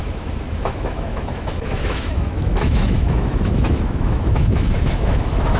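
Passenger train running along the track, heard from its open doorway. Strong wind buffets the microphone over the low rumble of the wheels, and wheel clicks over the rail joints grow louder and more frequent from about halfway.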